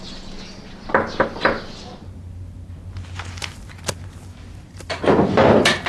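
Two sharp knocks on a wooden door about a second in, then thuds and rustling as a notebook and papers are handled and set down on a wooden desk near the end.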